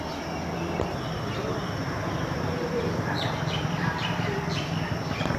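Outdoor ambience with a low steady hum and a few short bird chirps in the second half, broken by two sharp clicks, one about half a second in and one near the end.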